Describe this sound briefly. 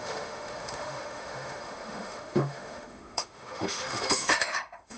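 Car windscreen-wiper motor running under load, winding a bicycle chain over its sprocket to hoist cast-iron weight plates, with the chain links clinking.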